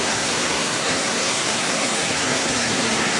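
Steady, even rushing hiss of hurricane rain and wind, with no pauses.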